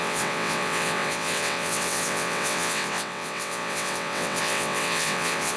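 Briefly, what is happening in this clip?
Metal-turning lathe boring out the centre hole of a large spinning metal disc with a boring bar: a steady machine whine under a dense, irregular crackle of clicks from the cut.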